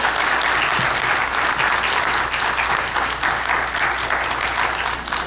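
Audience applauding, a dense patter of many hands clapping that dies away at the very end.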